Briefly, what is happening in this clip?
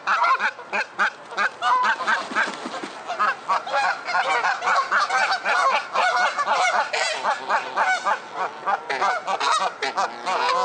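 Canada geese honking in a squabble.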